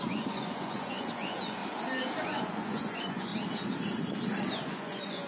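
Street ambience heard from above: a steady murmur of distant voices and street noise, with short high chirps repeating two or three times a second, typical of small birds.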